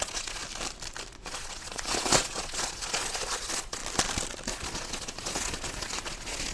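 Clear plastic packaging bag crinkling as hands turn and handle a packet of diamond painting drills. The crackle runs on throughout, with louder crinkles about two seconds in and near the end.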